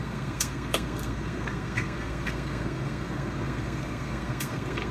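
A steady low hum, with a scattering of small sharp clicks and crunches, about eight in all.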